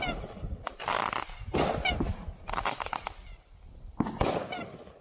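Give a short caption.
"Pharaonic" 500-gram firework cake firing in steady succession.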